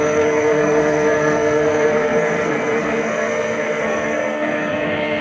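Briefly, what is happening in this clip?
Takisawa TC-203J CNC lathe running under power with a steady hum and whine.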